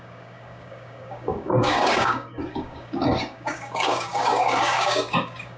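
A sealed Panini Prizm trading-card box being opened by hand: plastic wrap and foil packs crinkling and cardboard rustling in several short bursts.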